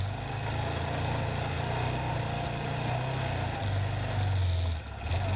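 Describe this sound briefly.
ATV engine running under way on a dirt trail.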